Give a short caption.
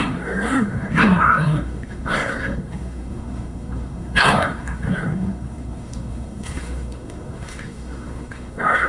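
Puppy barking.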